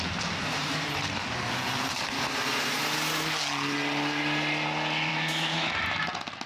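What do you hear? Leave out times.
Mitsubishi Lancer Evo rally car's turbocharged four-cylinder engine at full throttle, climbing through the gears. The pitch rises and drops back at each gear change, again and again.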